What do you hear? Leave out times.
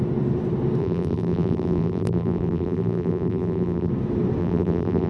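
Steady engine and road noise inside a moving truck's cab, with a constant hum.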